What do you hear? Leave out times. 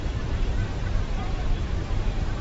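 Wind noise on a small camera microphone, with faint distant voices calling across an open field.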